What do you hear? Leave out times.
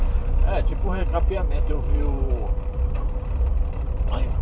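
Car driving along a paved road, heard from inside the cabin: a steady low rumble of engine and tyres.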